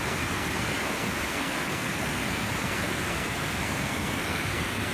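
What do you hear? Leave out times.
Loud, steady rush of a large cascading waterfall in flood, carrying a heavy volume of muddy water.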